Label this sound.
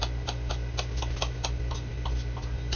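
knife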